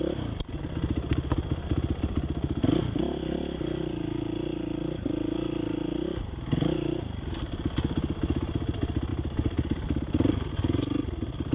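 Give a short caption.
Dirt bike engine running hard under constantly changing throttle.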